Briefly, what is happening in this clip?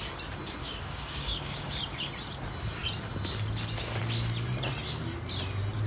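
Small aviary birds (finches and softbills) chirping and calling.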